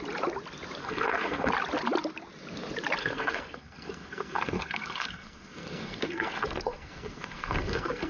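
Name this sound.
paddle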